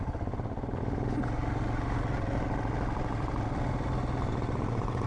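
Royal Enfield Himalayan's single-cylinder engine running steadily while the motorcycle rides along a dirt track, with an even, fast pulsing beat.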